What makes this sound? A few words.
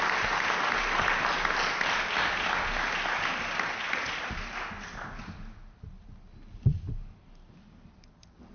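applause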